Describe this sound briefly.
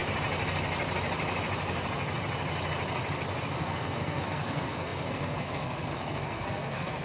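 An engine idling steadily: a continuous low hum that holds even throughout.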